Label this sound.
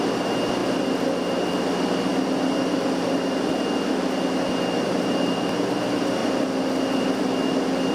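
manure separator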